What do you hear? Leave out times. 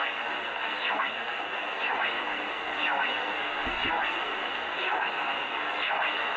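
Shortwave signal on 4575 kHz through a Grundig G8 Traveler II portable radio's speaker.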